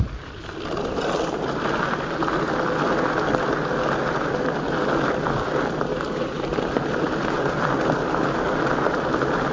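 Steady rumbling rush of a fat-tire electric mountain bike riding fast over a dirt trail: wide tires rolling on dirt and air rushing past the chest-mounted action camera. A heavy low thump comes right at the start.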